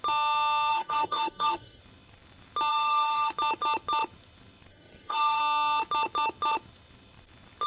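Computer POST beep code from a PC speaker: one long beep followed by three quick short beeps, the pattern repeating about every two and a half seconds over a steady hiss.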